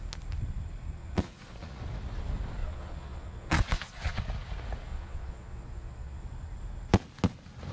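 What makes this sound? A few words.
fireworks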